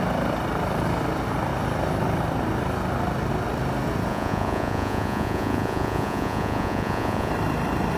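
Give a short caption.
ADAC air-rescue helicopter running up on the ground before lift-off: a steady rotor beat under a high turbine whine that slowly rises in pitch, the whole sound growing gradually louder.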